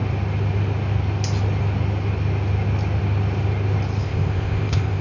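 A steady low hum of room background noise, with three faint light clicks spread across it.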